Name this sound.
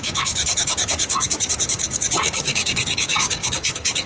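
knife scraping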